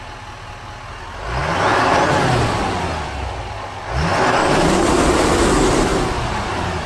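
2024 Chevrolet Silverado 2500 HD's 6.6-litre Duramax V8 turbodiesel, heard at the exhaust tip, idling and then revved twice, about a second in and about four seconds in. Each rev rises and falls back toward idle, and a faint turbo whistle climbs with the revs.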